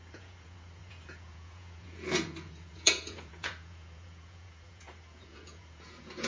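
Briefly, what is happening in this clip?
Metal clinks and clatters as a metal pot lid and the metal top of a portable kerosene stove are handled.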